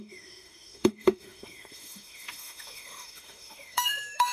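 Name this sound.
struck metal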